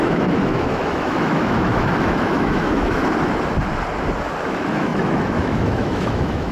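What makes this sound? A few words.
ocean waves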